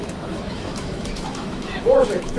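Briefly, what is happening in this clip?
Pickleball rally.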